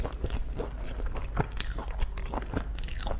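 Crunchy biting and chewing of crispy, crumb-crusted fried cakes, close to the microphone: a fast, irregular run of crackling crunches.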